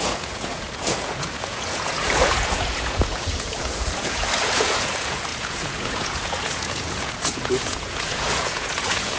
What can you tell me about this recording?
Soundscapes > Nature
Waves beach rain
Sounds of Saména beach in Calanques National Park.
Calanques, beach, nature